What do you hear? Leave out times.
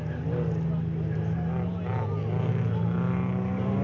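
Engines of several folkrace cars racing on the circuit, their revs rising and falling and overlapping as the cars accelerate and lift off.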